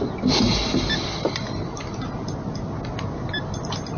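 Knocks and a brief rush of noise in the first second, then light scattered clicks and ticks: gear being handled aboard a plastic fishing kayak.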